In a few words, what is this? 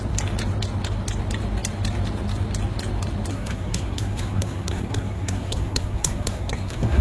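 kitten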